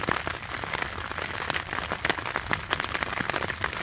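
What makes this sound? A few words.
rain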